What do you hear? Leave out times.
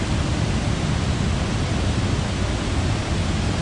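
Waterfall pouring hard into a deep plunge: a loud, steady rush of water.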